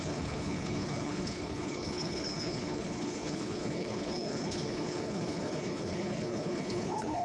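MTR Island Line M-Train running and pulling into a station: a steady rumble with a low motor hum. About seven seconds in, two short higher tones sound one after the other, the second lower, and the sound grows a little louder.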